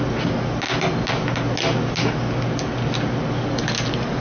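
Light clicks and ticks of a small precision screwdriver working a screw in a knife's plastic (FRN) handle scale: a quick run of sharp clicks about a second in, then a few fainter scattered ticks.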